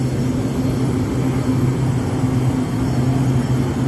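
Two EMU800-series electric multiple units standing at an underground station platform, giving a steady low hum over an even wash of noise.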